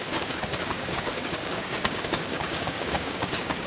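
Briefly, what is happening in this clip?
Several vintage Japanese kerosene stationary engines, an Isami among them, running side by side. Their overlapping exhaust pops and valve clicks make a dense, irregular clatter.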